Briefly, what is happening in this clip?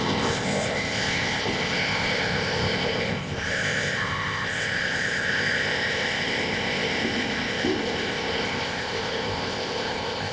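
Electric motors and gearboxes of radio-controlled construction models, a road roller and tracked bulldozers, whining and grinding steadily as they work loose sand.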